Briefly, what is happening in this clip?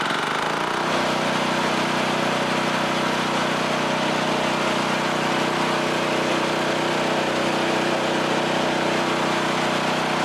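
A 10 hp Chinese single-cylinder diesel engine running steadily with a hard, clattering beat.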